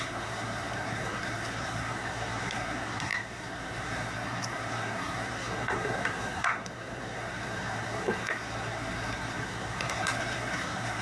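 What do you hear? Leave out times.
Wet squishing of pork ribs being tossed in a liquid marinade in a bowl, with scattered short clicks and taps of the mixing, over a steady hum.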